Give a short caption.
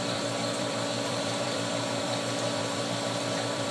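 Steady hum of a reef aquarium's pump, with water circulating; several fixed tones over an even hiss, unchanging throughout.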